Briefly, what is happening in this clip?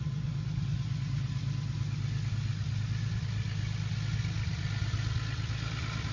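Porsche 959 twin-turbo flat-six engine idling steadily with a low drone.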